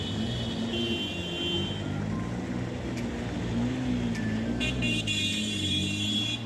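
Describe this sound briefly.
Motor traffic running through floodwater: vehicle engines running, their pitch slowly rising and falling, with steady high tones over them for stretches.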